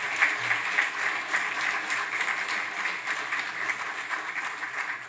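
Audience applauding, the clapping tailing off near the end.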